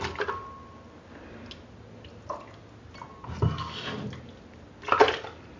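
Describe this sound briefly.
A ladle scooping cooked vegetable soup out of a ceramic pot and tipping it into a glass blender jar.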